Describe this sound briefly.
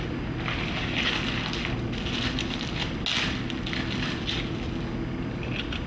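Rustling and crinkling of a snack being unpacked: a lunch-bag zipper and a crackling plastic wrapper handled by hand.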